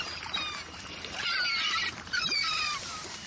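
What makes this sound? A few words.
waterbirds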